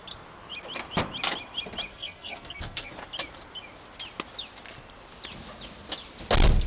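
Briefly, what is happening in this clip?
Birds chirp in the background.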